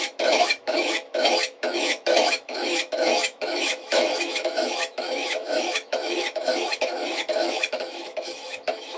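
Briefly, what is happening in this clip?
Sharpening stone on a guided-angle sharpening kit stroked along a clamped carbon-steel knife blade, stone rasping on steel to sharpen the edge.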